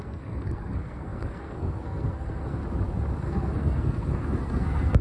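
Road and wind noise from a vehicle travelling on a wet road: a steady low rumble with wind buffeting the microphone, growing louder toward the end. There is one sharp click about four and a half seconds in.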